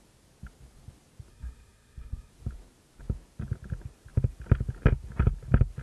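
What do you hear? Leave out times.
Irregular dull thumps of quick footsteps on the forest floor.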